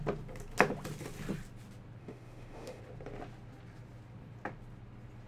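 A small cardboard trading-card box being unwrapped by hand, its plastic shrink wrap torn and crinkled off, then the box opened. Scattered clicks and rustles, the sharpest about half a second in, over a faint steady hum.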